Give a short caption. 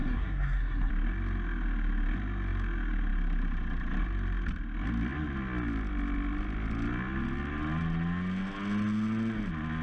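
Vehicle engine running while driving, rising in pitch as it accelerates.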